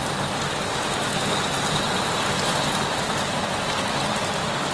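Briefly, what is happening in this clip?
Very heavy rain shower falling steadily, a dense even hiss.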